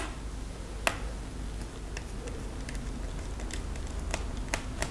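Small sharp clicks and ticks of plastic laptop display parts being handled by hand: two louder clicks in the first second, then a scatter of lighter ticks.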